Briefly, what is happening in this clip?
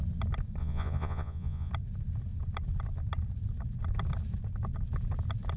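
A vehicle driving fast on a dirt road, heard from inside the cabin: a steady low rumble of engine and tyres, with frequent sharp knocks and rattles from the rough surface.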